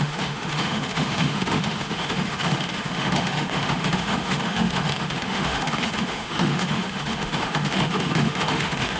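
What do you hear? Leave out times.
Steady rain falling, with scattered drops ticking over an even hiss and a low steady rumble underneath.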